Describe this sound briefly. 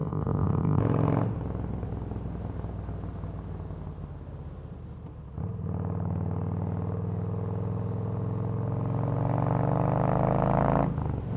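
Yamaha V-Star 1300's V-twin engine running under way, its revs climbing and falling several times as the rider works the throttle and gears.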